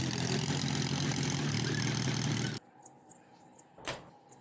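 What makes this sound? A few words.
tractor engine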